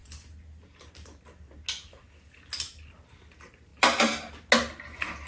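Spoons and chopsticks clinking and scraping against bowls during a meal: scattered light clicks, then louder clatters about three and a half and four and a half seconds in.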